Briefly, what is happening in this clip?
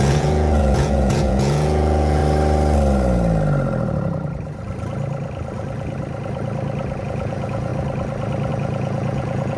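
Yanmar 3T70 three-cylinder diesel engine, just started and idling.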